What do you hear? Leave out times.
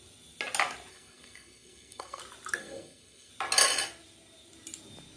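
A steel spoon clinking against a glass bowl and a glass mug as juice is ladled from the bowl and poured into the mug, with small liquid splashes.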